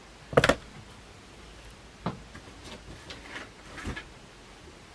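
Handling noises of a diamond painting canvas in a clear plastic bag being rolled up and moved on a cutting mat: one sharp rustle about half a second in, then a few soft taps and rustles.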